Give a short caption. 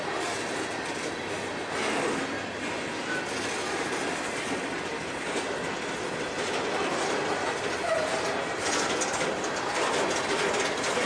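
Coal train of aluminum coal gondolas rolling past close by: a steady rumble of steel wheels on rail, with clickety-clack as the trucks cross the rail joints and short, scattered wheel squeals.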